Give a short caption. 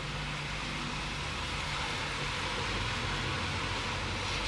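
A car alarm cycling through its tones: a steady two-tone note, a few slow rising whoops, a run of rapid beeps.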